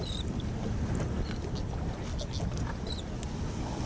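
Wind buffeting the microphone: a steady, loud low rumble, with a few faint short high ticks scattered through.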